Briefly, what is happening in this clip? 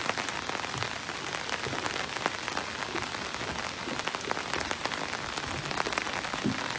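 Steady rain falling, a dense, even patter of many small drops.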